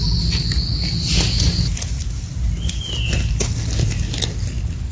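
Dry leaf litter rustling and small clicks from hands and a small knife working mushrooms out of the forest floor. An insect's steady high trill stops about one and a half seconds in, and a short falling whistle sounds about two and a half seconds in.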